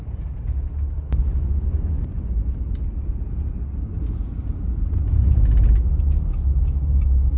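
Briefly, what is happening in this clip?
Road noise of a car driving.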